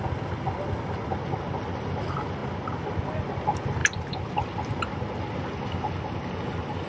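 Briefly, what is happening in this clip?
Water lapping and gurgling against shoreline rocks.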